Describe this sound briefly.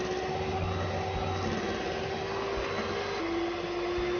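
Handheld electric mixer whisking a mango-and-whipped-cream mixture in a steel bowl.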